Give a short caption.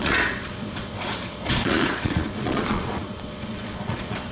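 Scissors cutting through packing tape on a cardboard box: irregular snips and scrapes of the blades on tape and cardboard, with a few louder sharp snaps scattered through.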